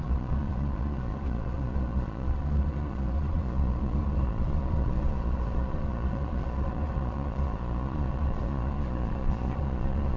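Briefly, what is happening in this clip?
Car driving along a dirt road, heard from inside the cabin through a dash cam: a steady low engine hum and tyre rumble.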